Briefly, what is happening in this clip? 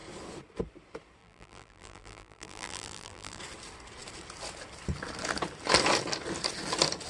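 Laser-cut wooden jigsaw puzzle pieces clattering and clicking against each other and the table as they are handled and spread out. The clicks come thick and fast.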